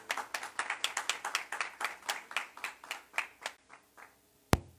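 Applause from a small audience: a run of claps that fades out after about four seconds, then a single low thump near the end.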